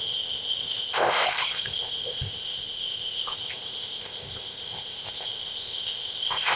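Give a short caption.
Crickets or cicadas chirring steadily in a high, even drone, broken by a few short swishes and one sharp click.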